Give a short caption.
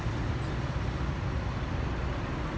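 Busy street traffic, mostly motorbikes with some trucks and buses, passing steadily.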